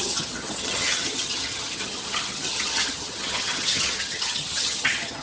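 Kitchen tap running, water pouring over a silicone kouglof mould that is being rinsed under it.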